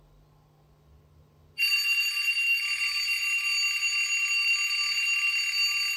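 Bell alarm clock ringing loudly. It starts suddenly about one and a half seconds in and rings on steadily.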